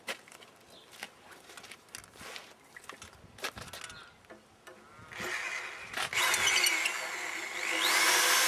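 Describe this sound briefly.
Power tool cutting into a jarrah log.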